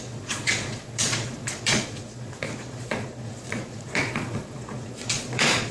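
Dog sniffing and nosing at a cookie on a hardwood floor: faint, irregular short snuffs and scrapes, the loudest about five seconds in, over a steady low hum.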